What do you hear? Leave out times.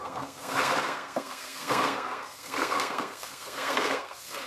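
Broom sweeping small shattered tempered-glass fragments across a tiled floor into a plastic dustpan.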